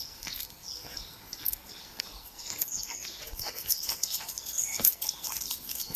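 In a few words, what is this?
footsteps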